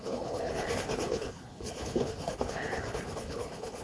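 A Prismacolor Premier colored pencil scribbling a swatch onto sketchbook paper: a faint, soft scratching in two spells, with a short break about one and a half seconds in.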